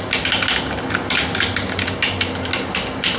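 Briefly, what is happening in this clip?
Rapid, irregular clicking of game-controller buttons being pressed.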